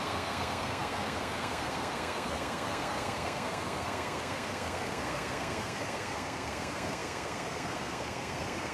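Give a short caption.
River rapids: white water rushing and churning over rocks in a steady, continuous wash of noise.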